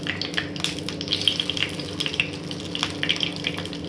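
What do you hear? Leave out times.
Hot oil crackling and sizzling in the wells of a kuzhi paniyaram pan as spoonfuls of rice-flour batter are dropped in to fry, over a steady low hum.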